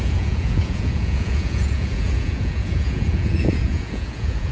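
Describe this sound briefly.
Freight cars, covered hoppers and a tank car, rolling past close by: a steady rumble of steel wheels on the rails, with an occasional knock.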